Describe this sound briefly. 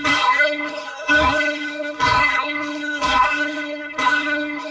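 A church's middle bell swinging in its tower.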